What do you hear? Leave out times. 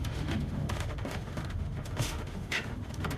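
Rain falling, with a dense patter of drops striking a surface close by, over a steady low rumble.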